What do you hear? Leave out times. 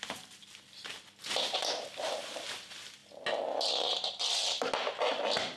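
Plastic bubble-wrap packaging crinkling and crackling in irregular bursts, with scattered knocks and scrapes as a canister aquarium filter and its parts are unwrapped and handled.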